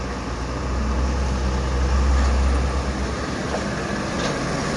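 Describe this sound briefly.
Heavy diesel trucks passing close by on a highway.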